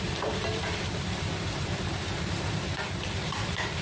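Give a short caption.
Diced vegetables and egg sizzling in a nonstick frying pan as they are stirred, with a plastic spatula scraping and clicking against the pan.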